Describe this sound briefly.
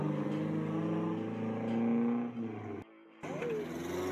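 Car engines revving as cars pull away, the pitch climbing in steps and dropping back.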